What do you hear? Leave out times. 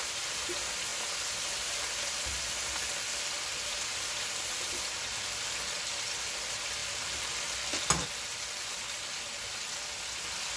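Steaks and sliced onions frying in oil in a deep skillet, a steady sizzle throughout.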